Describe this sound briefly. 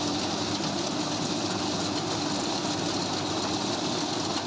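Yanmar YH850 rice combine harvester working through the paddy, its diesel engine and threshing machinery running in a loud, steady mechanical drone as it cuts rice.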